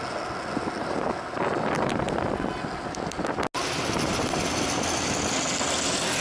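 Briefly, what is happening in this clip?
City street traffic noise picked up by a small built-in camera microphone: a steady rumble and hiss of passing vehicles.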